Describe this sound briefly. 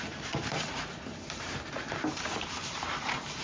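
Paper rustling and crackling as a long folded strip of glued book pages is handled and unfolded, with scattered small ticks and taps.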